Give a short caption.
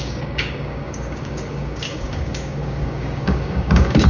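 Cordless impact driver run in short bursts to back out Phillips screws from a plastic shelf holder.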